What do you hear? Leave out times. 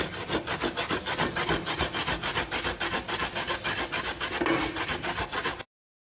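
Peeled ginger root being grated on a flat stainless-steel grater: quick, repeated rasping strokes.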